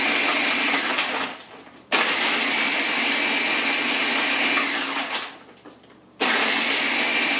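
Countertop blender blending a fruit smoothie with ice cubes, run in pulses: the motor winds down about two seconds in, starts again abruptly, winds down again near six seconds, and starts once more.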